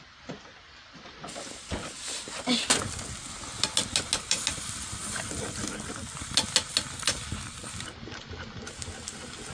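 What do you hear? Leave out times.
Cooking at an open wood fire: clusters of sharp clicks and taps.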